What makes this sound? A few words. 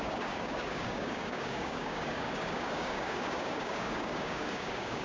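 waves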